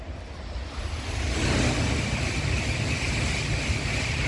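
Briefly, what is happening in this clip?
An N700A Shinkansen passing through the station at speed without stopping.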